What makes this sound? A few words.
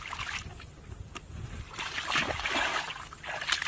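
footsteps in water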